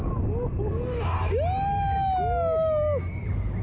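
Riders screaming on a swinging fairground thrill ride: a few short yells, then one long scream from about one and a half seconds in, over a steady low rumble of wind and ride motion.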